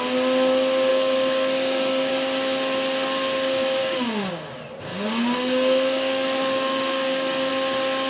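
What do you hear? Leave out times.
Electric blender running, blending mint leaves with lemon juice and water.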